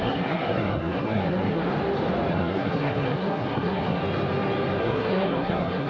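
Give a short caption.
Steady hubbub of many indistinct voices in a large exhibition hall, with no single sound standing out.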